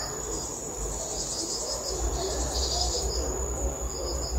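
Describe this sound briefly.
Crickets chirping faintly.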